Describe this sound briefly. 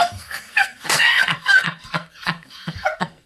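Several men laughing hard together in short, breathy bursts, with a few sharp hand claps.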